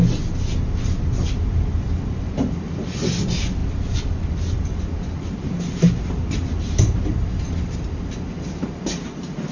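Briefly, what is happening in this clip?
Metal hand tools and parts clinking and knocking.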